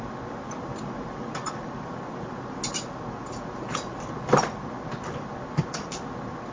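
Scattered light clicks and ticks of fingers handling a thin wire and a header pin, the loudest about four and a half seconds in, over a steady hiss.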